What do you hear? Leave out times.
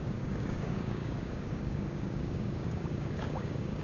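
Steady wind noise on the microphone over choppy sea water lapping at the shore.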